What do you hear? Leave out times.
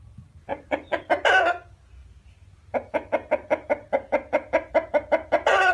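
Chicken clucking.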